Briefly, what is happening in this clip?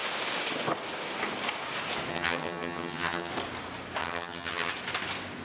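Brick building collapsing during demolition: a rushing rumble of falling rubble that slowly eases, broken by many sharp cracks and clatters of brick and timber debris landing.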